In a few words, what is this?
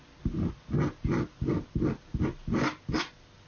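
scraping tool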